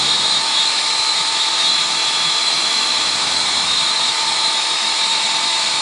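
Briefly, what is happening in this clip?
Electric pressure washer running without a break: a steady whine from its motor and pump over the hiss of the water jet.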